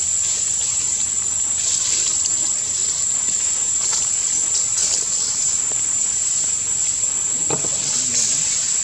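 Steady high-pitched insect drone, one unbroken note, with a single brief click about eight seconds in.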